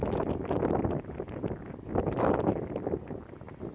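Wind buffeting the microphone in irregular gusts, with two louder swells.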